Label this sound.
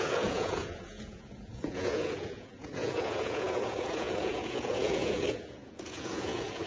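gauge rake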